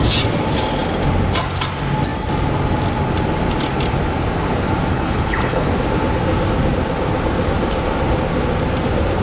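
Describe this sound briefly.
Steady city street traffic noise heard from a bicycle on a roadside cycleway.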